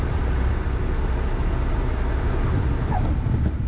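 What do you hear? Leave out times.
Steady drone of a Piper PA-32's six-cylinder piston engine and propeller, with airflow noise, heard in the cabin on final approach to land.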